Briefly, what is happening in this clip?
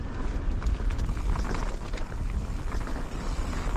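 Electric mountain bike rolling fast along a dirt forest trail: tyres running over packed dirt and leaves, with the bike rattling over bumps and wind buffeting the handlebar-mounted camera's microphone, giving a steady low rumble.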